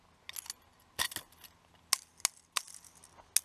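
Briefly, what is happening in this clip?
Sharp metallic clicks from a hand tool tensioning high-tensile fence wire.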